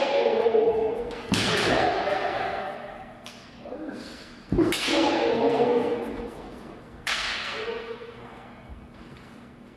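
Kendo sparring: four sharp cracks of bamboo shinai striking armour, with a thud of the stamping foot on the wooden floor. Each crack comes with a drawn-out kiai shout, echoing in a large gym. The strikes fall at the start and about one and a half, four and a half and seven seconds in.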